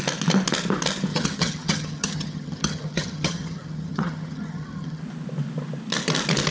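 Paintball markers firing: sharp compressed-air pops, several a second at times, with a quieter gap in the middle and a dense burst near the end.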